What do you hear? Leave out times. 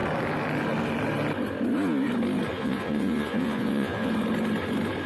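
KTM 250 SX two-stroke motocross bike being ridden hard.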